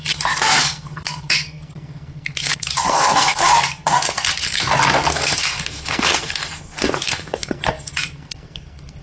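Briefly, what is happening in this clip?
Crinkling and crackling of a plastic candy wrapper as a Minions candy cone is torn open and its small wrapped sweets are handled, in quick sharp crackles with denser rustling stretches.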